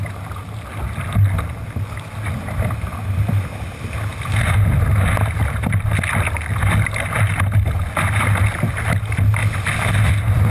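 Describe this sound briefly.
Surf and churning whitewater rushing and splashing around a kayak riding through breaking waves, with wind rumbling on the camera microphone. Irregular louder splashes come and go.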